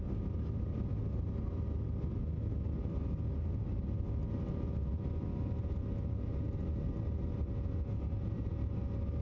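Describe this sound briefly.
Boeing 737-800's CFM56-7B jet engines heard from the cabin over the wing, spooling up for takeoff.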